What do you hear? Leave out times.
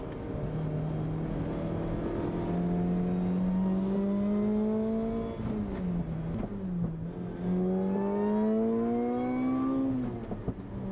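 Supercharged car engine running at 9.7 psi of boost, heard from inside the cabin while driving: the engine note repeatedly climbs under acceleration and falls when the throttle is lifted, with several sharp drops in pitch.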